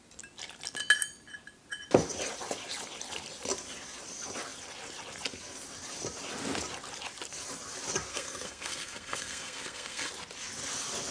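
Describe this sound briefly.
A metal measuring spoon clinks against a stainless steel mixing bowl.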